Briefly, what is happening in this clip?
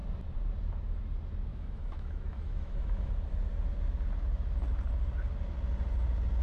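Street traffic.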